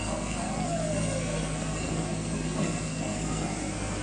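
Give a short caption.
JCB 3DX backhoe loader's diesel engine running under load as the backhoe arm digs.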